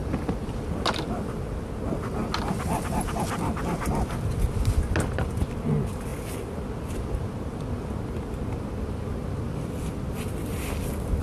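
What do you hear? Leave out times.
Honeybees buzzing over an open hive, with the airy puffs of a bee smoker's bellows driving them down into the box.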